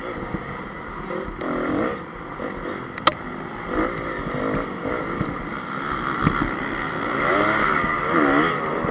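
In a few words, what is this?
motorcycle engine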